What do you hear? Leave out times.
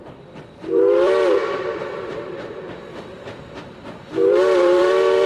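Steam locomotive's chime whistle blowing a chord of several notes in the long, long, short, long pattern that signals a grade crossing.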